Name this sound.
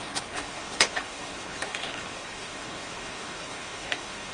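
handling noise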